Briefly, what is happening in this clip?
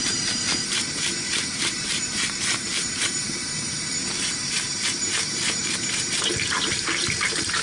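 A toothbrush scrubbing soapy plastic and rubber remote-control parts in quick, rhythmic strokes, with water splashing in a sink.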